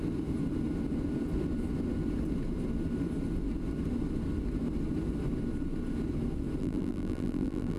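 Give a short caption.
Steady cabin noise of a Boeing 737-800 taxiing, its CFM56-7B jet engines running near idle, heard from inside the cabin. A faint high whine sits steadily over the low hum.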